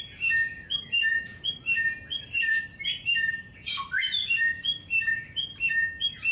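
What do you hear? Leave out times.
Bare-throated whistler (samyong) singing.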